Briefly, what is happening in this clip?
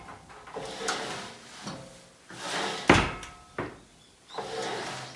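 Herman Miller Envelop desk's movable work surface being pulled toward and pushed back along its glide mechanism, sliding with rubbing and repeated knocks and clunks.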